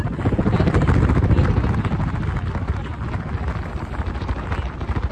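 Wind buffeting a phone microphone on a moving two-wheeler, a loud, uneven low rumble with road and engine noise mixed in.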